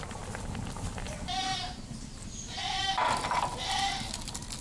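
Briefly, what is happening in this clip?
Livestock bleating.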